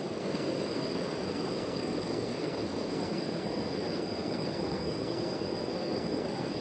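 Steady rushing of a fast-flowing river running high and swollen after heavy rain.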